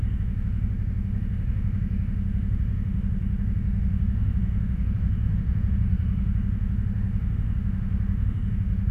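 Motorcycle engine running at low speed, a steady low rumble picked up by a camera mounted on the bike.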